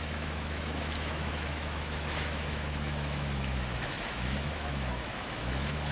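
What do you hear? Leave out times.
Tsunami floodwater rushing and churning in a continuous loud roar of water.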